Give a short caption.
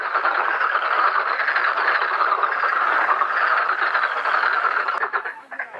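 A dense breeding chorus of many black-spotted pond frogs croaking together, with calls overlapping into a continuous din.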